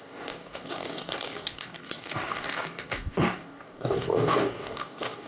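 Crinkling and rustling of packaging, with scattered small clicks and taps from PC parts being handled, and a sharper knock about three seconds in.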